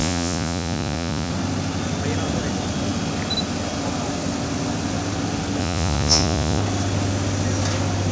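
Diesel engines of JCB backhoe loaders running steadily at idle, a low hum that deepens a little about five and a half seconds in, with one brief sharp click or knock soon after.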